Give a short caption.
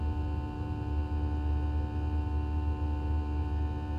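Boeing 737-800's CFM56-7B turbofan engines at takeoff power, heard from inside the cabin as the jet lifts off and climbs: a steady deep rumble with several steady whining tones above it.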